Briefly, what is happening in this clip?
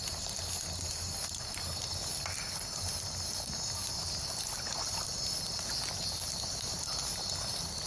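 Wood bonfire crackling with scattered sharp pops, under a steady, rapidly pulsing high-pitched chorus of night insects.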